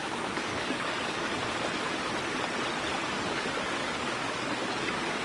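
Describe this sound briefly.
Shallow rocky creek running over boulders and small ledges: a steady, unbroken sound of flowing water.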